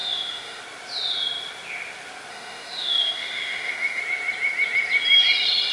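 Songbirds singing: several short whistled notes sliding downward, then a rapid trill of about six notes a second lasting about two seconds, with the loudest singing near the end.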